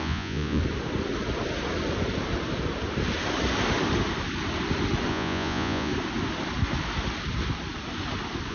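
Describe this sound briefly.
Small sea waves washing in at the shoreline.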